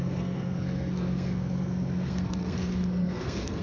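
Diesel engine drone and road noise of a bus under way, heard from inside the passenger saloon near the front: a steady low hum whose note dips a little past three seconds in.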